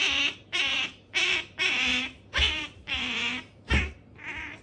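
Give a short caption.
Asian small-clawed otter begging for food.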